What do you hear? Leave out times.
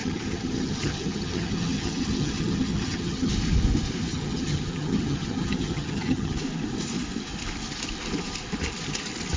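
Outdoor field ambience with low rumbling wind noise on the microphone and indistinct voices of a group walking.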